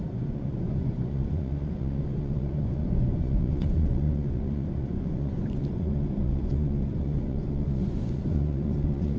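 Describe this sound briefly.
A car driving at low speed: steady low rumble of engine and road noise.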